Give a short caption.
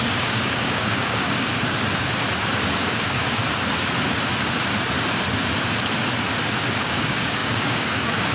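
Rushing stream water: a steady, even hiss that never changes in level.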